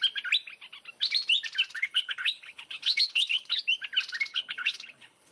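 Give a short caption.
Bulbul giving rapid, sharp chattering call notes in long bouts.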